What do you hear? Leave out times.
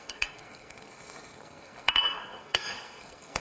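Metal utensil tapping and scraping as sliced leeks are pushed from a cutting board into a pan.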